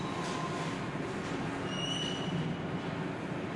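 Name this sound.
machinery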